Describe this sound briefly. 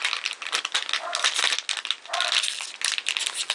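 Crinkly gift packaging rustling and crackling in the hands as small items are unwrapped and sorted, with an irregular run of crackles throughout.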